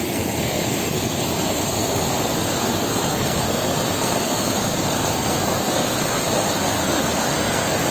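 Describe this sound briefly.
Water pouring over a dam's spillway crest and crashing below: a loud, steady rush of falling water.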